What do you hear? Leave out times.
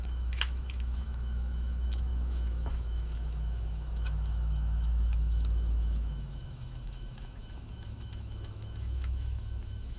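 Small metal clicks and ticks of a bit driver being handled: a bit pulled from a plastic bit holder and a small screw driven into a pocket knife's liner.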